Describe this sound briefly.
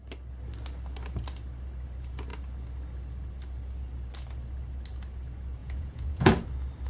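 Handling noise from a hard plastic CGC comic slab being touched and held.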